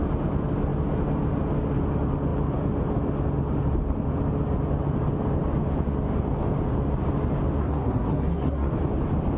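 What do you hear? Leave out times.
A 50cc moped engine runs steadily at cruising speed, an even drone that holds pitch throughout. It sits under loud wind and road noise on a bike-mounted microphone.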